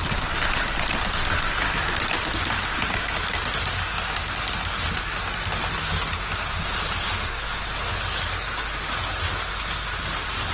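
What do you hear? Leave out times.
HO scale model train running on KATO Unitrack: a steady fine clatter of wheels over the rails and joints.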